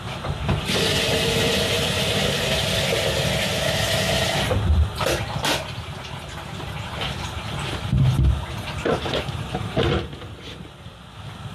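Water running from a tap for about four seconds, starting and stopping abruptly. It is followed by a few sharp knocks and low thuds of kitchen things being handled.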